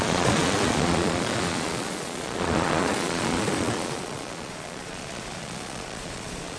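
Ocean surf rushing and washing up the beach, mixed with wind on the microphone. A wave swells up about two and a half seconds in, then the rush eases off.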